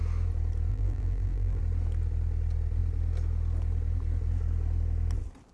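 Motorcycle engine idling steadily at a standstill, then switched off about five and a half seconds in, cutting out abruptly.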